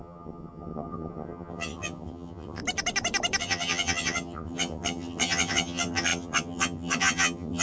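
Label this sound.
duckling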